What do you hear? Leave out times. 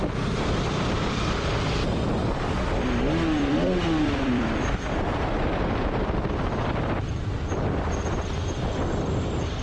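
Motorcycle engine running at riding speed under steady wind and road noise.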